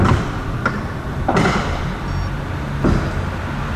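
Sectional garage door rolling open: a steady low hum with a sharp clunk roughly every second and a half.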